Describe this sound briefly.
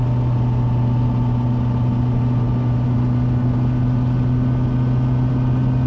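Kawasaki Versys 1000 SE's 1,043 cc inline-four engine heard from the rider's seat, running with a steady drone at road speed.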